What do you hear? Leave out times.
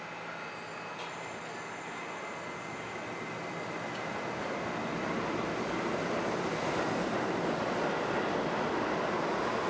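R68 subway train pulling out of an underground station.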